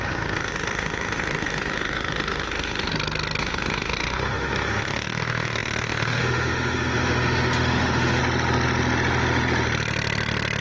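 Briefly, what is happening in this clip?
IMT 539 tractor's diesel engine running steadily under load while the tractor hauls firewood through snow. Its pitch shifts in a few steps as the engine speed changes.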